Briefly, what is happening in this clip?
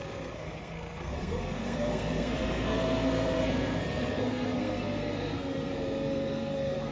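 JCB 3DX backhoe loader's diesel engine running as the machine drives, with a steady whine over the engine note.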